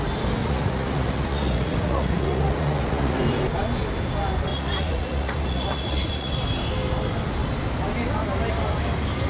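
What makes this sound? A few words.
vehicle horn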